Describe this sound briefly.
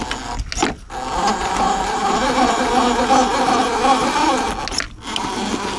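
Electric radio-controlled car's motor whining, its pitch wandering up and down with the throttle, cut by several brief dropouts.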